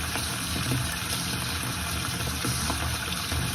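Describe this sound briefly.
Water running from a tap in a steady stream into a glass bowl already full of water, giving an even, continuous splashing.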